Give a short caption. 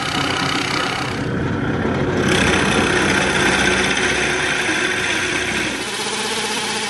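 Drill press running with a Forstner bit boring flat-bottomed holes into wood: a steady motor hum with the rasp of the cutting bit.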